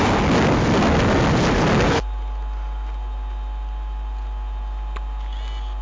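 Intermodal container freight train passing close by at speed: a loud, dense rush of wagon and wind noise that cuts off abruptly about one and a half seconds in. After that, a much quieter steady low rumble.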